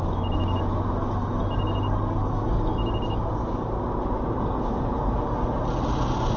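Steady engine and road noise of a car driving in traffic, picked up inside the cabin by a dashcam: a low hum under an even rumble. Short, faint high beeps sound a few times about a second and a quarter apart in the first few seconds, and a hiss comes in near the end.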